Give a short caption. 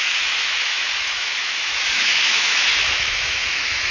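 Surf breaking and washing up a sandy beach.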